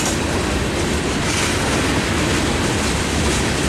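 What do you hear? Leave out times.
Freight train cars rolling past, a steady loud rumble and clatter of steel wheels on the rails.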